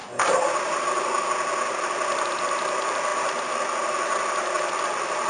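Drill press motor switched on about a third of a second in and running steadily, spinning a center drill, with a constant motor hum and whine.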